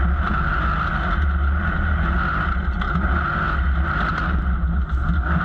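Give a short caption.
Formula Offroad car's engine running hard under load as it climbs a steep slope, heard from a microphone mounted on the car.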